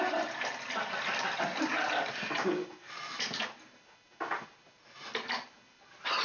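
Water running from a kitchen tap into the sink, stopping about three seconds in. A few short faint sounds follow, and a louder short one near the end.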